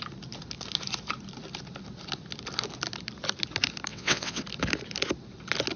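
Plastic twist-end hard-candy wrapper crinkling as it is handled, with irregular crackles that grow thicker in the second half.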